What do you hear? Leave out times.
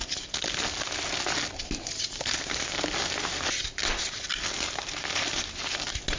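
Hands crumbling and squeezing chunks of green-dyed reformed gym chalk into powder: a continuous dry crunching and crackling, broken by frequent irregular sharp snaps as harder pieces break.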